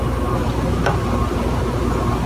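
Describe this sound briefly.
A few light clicks and taps of small screws and hardware being handled on an electric guitar body while the pickguard is refitted.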